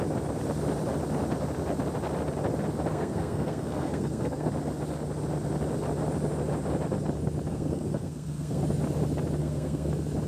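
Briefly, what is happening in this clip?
Speedboat engine running steadily under load as it tows a parasail, a constant low hum, with heavy wind noise buffeting the microphone.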